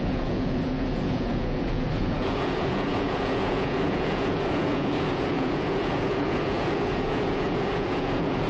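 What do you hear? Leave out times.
Steady running noise inside a Hamburg S-Bahn class 471 electric multiple unit under way.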